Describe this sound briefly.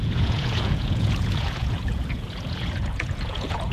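Wind buffeting the microphone over choppy water splashing and lapping against a wooden canoe's hull. The wind noise dips briefly.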